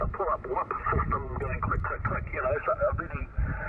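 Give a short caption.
A man talking over long-distance HF single-sideband radio, heard from the Yaesu FT-857D transceiver's speaker: a thin, narrow-band voice with the multipath echo of the path on his signal.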